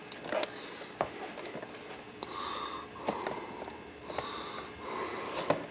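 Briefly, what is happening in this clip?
Cardboard box and paper insert being handled.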